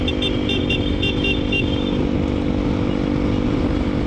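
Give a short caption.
Motorcycle engine running steadily at an even road speed, with wind and road rumble on the microphone.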